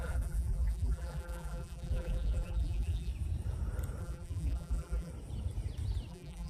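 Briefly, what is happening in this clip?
Near-quiet outdoor ambience: a faint steady high insect drone.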